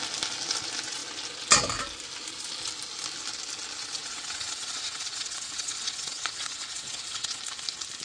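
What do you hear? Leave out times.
Egg-soaked brioche slices frying in butter in a cast iron skillet: a steady crackling sizzle that starts suddenly.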